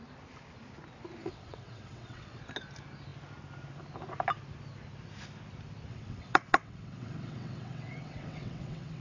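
Light taps and clinks of a metal spoon against a ceramic bowl and a stainless steel tray while salt is scooped, with two sharp clinks in quick succession about six and a half seconds in.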